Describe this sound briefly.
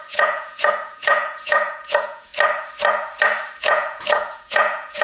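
A 250 mm gyuto cutting a red bell pepper on a wooden cutting board.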